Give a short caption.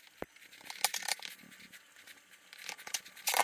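Cloth rag rubbing and polishing a brazed cast-aluminum casing.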